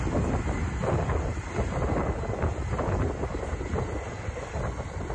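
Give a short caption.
Case IH 8250 Axial-Flow combine on tracks running under load while harvesting corn: a steady engine and threshing-machinery drone with a continuous high whine. Wind buffets the microphone.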